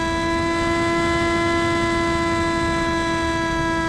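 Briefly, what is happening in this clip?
Electric motor and propeller of a Spyhawk RC plane whining at a steady pitch in flight, picked up by the onboard keychain camera's microphone along with rushing air noise.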